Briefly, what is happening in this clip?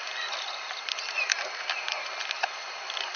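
Stone tile work: scattered clicks, taps and scrapes as stacked quartz stone pieces are set into thinset mortar and a notched trowel scrapes mortar onto the backer board, over a steady hiss.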